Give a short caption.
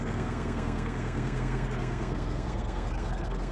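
Ursus tractor's diesel engine running steadily, heard from inside the cab while it pulls a loaded lime-spreading trailer.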